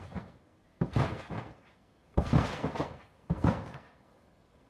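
Trampoline mat thumping under a jumper's landings: four heavy bounces about a second apart, each a sudden thump that fades quickly.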